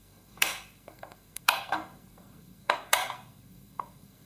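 Plastic two-way (SPDT) wall switches clicking as they are flipped by hand: about six sharp clicks spread over a few seconds, each with a brief ringing tail.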